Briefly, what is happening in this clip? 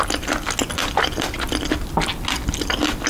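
Close-miked chewing of a mouthful of bibimbap (rice with seasoned vegetables): wet mouth clicks and crunches coming thick and fast.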